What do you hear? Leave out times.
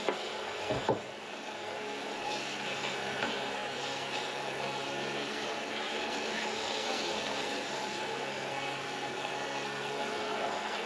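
Tap water running steadily into a kitchen sink and down its drain.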